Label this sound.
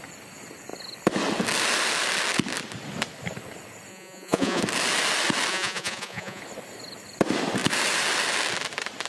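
firework cake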